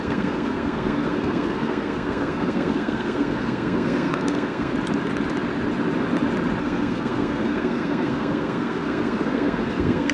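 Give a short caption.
Steady background noise with a faint low hum, even throughout; no distinct handling sounds stand out.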